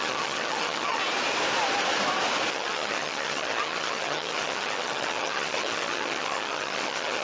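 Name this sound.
wave pool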